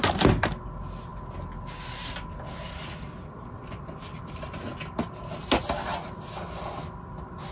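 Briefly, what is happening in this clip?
Handling noise on a workbench: sporadic clicks, taps and knocks as items are picked up, rummaged through and set down.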